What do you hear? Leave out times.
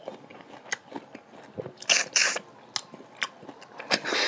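Close-up eating sounds of a person sucking cooked snails out of their shells.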